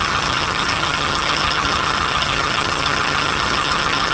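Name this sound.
diesel engine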